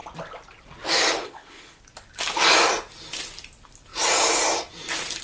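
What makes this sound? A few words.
breathing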